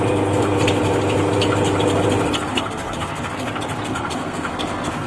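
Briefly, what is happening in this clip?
Samsung top-loading washing machine's motor humming while the drum turns slowly under a heavy load, with fast rattling ticks. This is the slow spin the owner traced to a slack motor-to-gearbox V-belt.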